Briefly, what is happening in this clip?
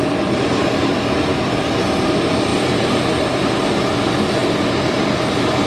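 Steady drone of a parked Bombardier CRJ-200's auxiliary power unit running before the main engines are started, a constant whine with several held tones.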